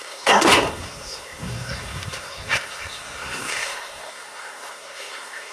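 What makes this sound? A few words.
rooster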